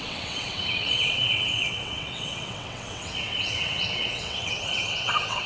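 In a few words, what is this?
turkey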